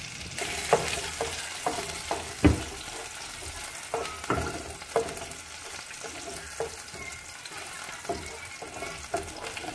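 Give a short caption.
Food sizzling in a small non-stick pan while a wooden spoon stirs it, knocking against the pan at irregular moments.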